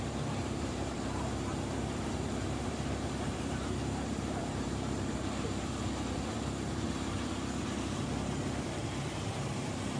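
A fire truck's engine driving its water pump at steady revs, with a loud rushing hiss, while it feeds a hose stream.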